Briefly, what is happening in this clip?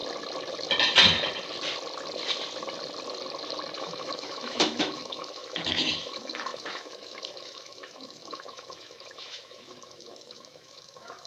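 Pot of potato-and-pea curry simmering, a steady bubbling with scattered sharp pops or clicks.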